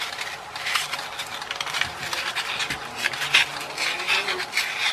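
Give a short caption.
Abrasive paper rubbed back and forth over the wire legs of a light-dependent resistor, cleaning them so they will take solder.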